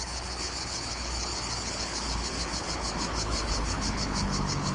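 Cicadas singing: a steady, high, rhythmic drone pulsing several times a second.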